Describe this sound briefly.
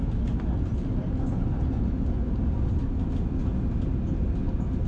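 Busan–Gimhae light rail train running along the line, heard from inside the car: a steady low rumble of wheels and running gear with faint small clicks and rattles over it.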